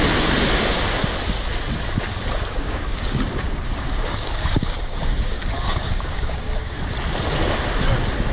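Small waves washing up onto a sandy beach and swirling in the shallows, with wind rumbling on the microphone.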